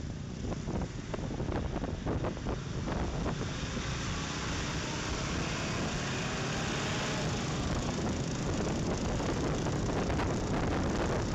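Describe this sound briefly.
Loud wind buffeting a phone microphone carried on a moving motorcycle, with the motorcycle's engine running underneath.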